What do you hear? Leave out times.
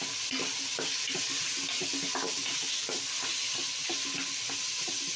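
Ground pork frying with sliced onions and peppers in a stainless steel pot: a steady sizzle while a wooden spatula stirs, scraping and tapping against the pot many times at an uneven pace.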